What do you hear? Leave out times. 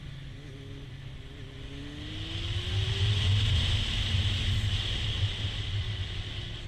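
Honda CBF600 motorcycle's inline-four engine running under way, with steady wind rush over the helmet-mounted camera.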